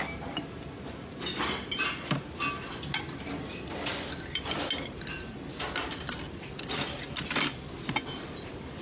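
Chopsticks clicking against a ceramic rice bowl and bowls and dishes set down on a tray: a string of sharp, irregular clinks, the loudest about two, four and a half and seven seconds in.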